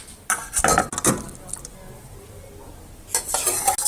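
Stainless-steel slotted spoon clinking against a steel pot and plate as boiled vegetables are lifted out: three sharp clinks in the first second and a half, then a longer scraping, rattling stretch near the end.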